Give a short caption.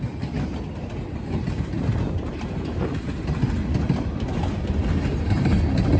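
An EMD GP38-2 diesel locomotive sounds its horn: the tail of one blast, a short blast.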